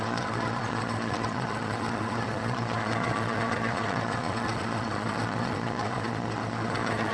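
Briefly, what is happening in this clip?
Small metal lathe running steadily with its four-jaw chuck spinning, a single-point tool cutting an internal Acme thread in a bevel gear's bore with light passes.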